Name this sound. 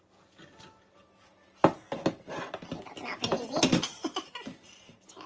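baking dish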